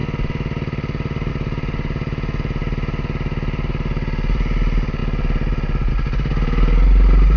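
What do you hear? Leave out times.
KTM ATV engine running along a dirt trail.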